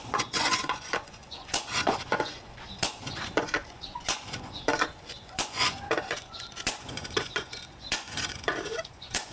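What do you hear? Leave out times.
Hammer blows on a hot-cut chisel driven into a red-hot steel tractor disc on an anvil, cutting the disc.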